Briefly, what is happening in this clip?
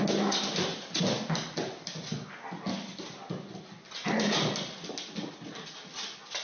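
A large dog and a small dog play-fighting: short dog vocal noises and scuffling, with claws clicking on a hardwood floor, in several bursts.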